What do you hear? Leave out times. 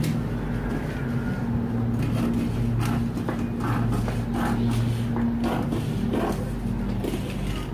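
Scissors cutting through pattern-drafting paper: a long run of irregular snips and paper crackles, over a low steady hum.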